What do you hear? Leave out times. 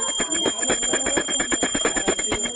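Brass puja hand bell rung rapidly and continuously.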